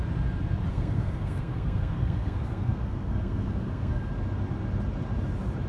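Steady low rumble of road and engine noise inside a moving car's cabin.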